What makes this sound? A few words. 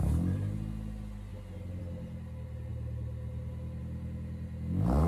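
car exhaust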